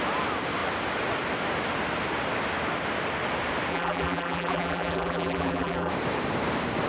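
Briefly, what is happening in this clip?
Ocean surf washing onto a sandy beach.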